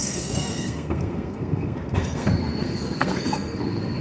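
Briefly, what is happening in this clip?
Rumble and clatter of a heritage train's cars rolling along the track, heard from an open gondola passenger car.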